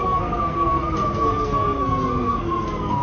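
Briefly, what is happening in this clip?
Traction motors and inverters of a Škoda RegioPanter electric multiple unit whining as the train slows for a stop, with several tones falling steadily in pitch together over a low rumble.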